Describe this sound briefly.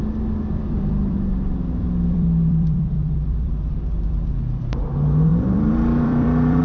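Ram TRX's 6.2-litre supercharged V8 and its exhaust under throttle, over a deep rumble.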